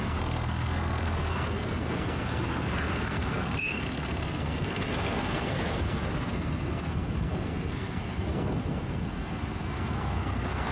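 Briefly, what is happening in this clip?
Diesel farm tractors towing loaded trolleys drive past close by, one after another.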